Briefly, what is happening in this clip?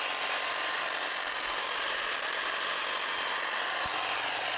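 Huter hedge trimmer running, its reciprocating blades shearing the top of a columnar thuja.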